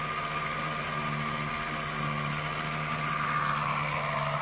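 A small model airplane engine idling steadily, with a slight waver in pitch near the end.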